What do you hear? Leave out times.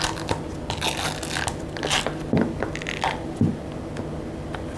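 Hands popping hardened white chocolate bars out of a flexible silicone mould and laying them on a glass plate. Scattered clicks, crinkling rustles and knocks.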